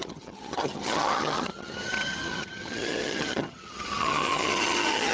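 Siren wailing slowly, its pitch rising, falling and rising again, over a steady rush of noise, with a few short knocks.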